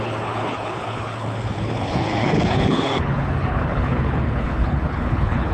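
A vehicle engine passing: a steady low hum whose pitch slides around the middle. The hiss above it cuts off suddenly a little past two and a half seconds in.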